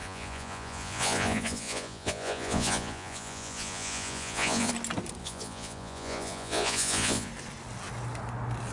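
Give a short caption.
A car tyre rolling onto a steel fire extinguisher and crushing it.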